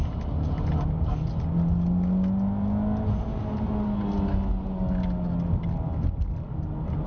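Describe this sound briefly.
Mitsubishi Lancer Evolution X's turbocharged four-cylinder engine heard from inside the cabin at track pace, the revs climbing and falling with the driving. There are two long climbs in pitch.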